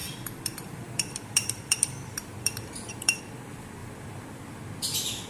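A small glass bowl clinking again and again, sharp glassy taps with a short ring, as melted ghee is emptied out of it, then a brief scrape near the end.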